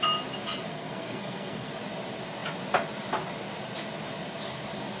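Dishes clinking as they are handled on a kitchen counter: two sharp, ringing clinks in the first second, then a couple of softer knocks about three seconds in, over a steady low hum.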